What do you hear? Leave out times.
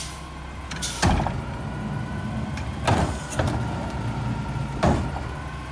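Mack LEU garbage truck with a McNeilus Curotto-Can arm.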